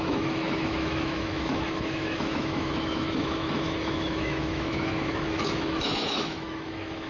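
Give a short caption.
A steel spatula scraping and knocking against a steel kadai as onion and spice masala is stirred and fried in oil on a low flame. Irregular clinks and scrapes over a steady hum.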